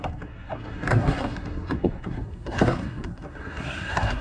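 Choppy sea water slapping against the hull of a Sea-Doo Fish Pro jet ski drifting offshore, in irregular splashes about once a second over a low steady rumble.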